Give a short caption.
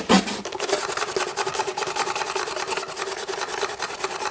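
Stiff-bristled scrub brush scrubbing a wet strip of car carpet in rapid back-and-forth strokes.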